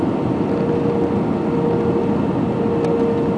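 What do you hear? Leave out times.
Airbus A320 cabin noise on final approach with flaps extended: a steady rush of engine and airflow noise under a constant droning hum.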